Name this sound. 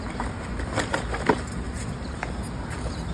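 background noise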